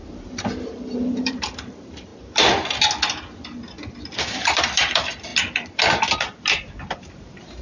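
Irregular clusters of short, light clicks and knocks, the loudest a little over halfway through.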